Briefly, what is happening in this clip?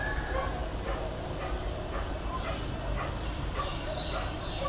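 Birds calling outdoors: short high chirps throughout.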